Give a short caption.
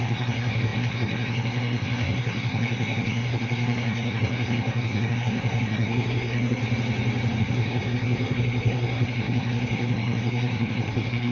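Small benchtop metal lathe switched on and running at a steady speed, a constant hum with a higher whine from its motor and gearing, as it turns an aluminium part for a facing cut.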